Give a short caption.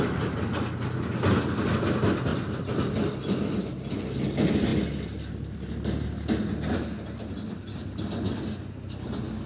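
A vehicle running, with a steady low hum under continuous rattling and clatter.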